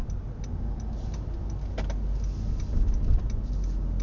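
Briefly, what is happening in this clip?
Inside a car.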